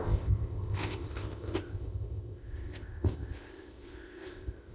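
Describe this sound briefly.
Silk saree cloth being handled and laid out, rustling.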